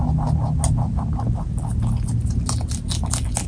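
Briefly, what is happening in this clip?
Two rabbits chewing leafy greens.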